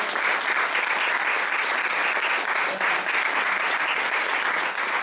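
Church congregation applauding.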